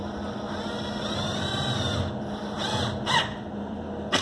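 Hercules 12V cordless impact driver driving a 3-inch deck screw into wood. A soft motor whir comes first, then about four seconds in the impact mechanism starts hammering loudly as the screw bites in.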